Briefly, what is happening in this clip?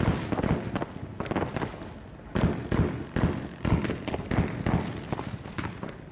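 Heron 4-5-6 consumer firework cake, a 178-shot battery of up to 30 mm calibre, firing.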